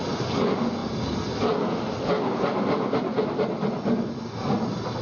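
BR Standard Class 4MT 4-6-0 steam locomotive 75078 moving off with its train, steam hissing from the open cylinder drain cocks. A rapid run of clanking knocks comes through the middle as the engine and coaches get under way.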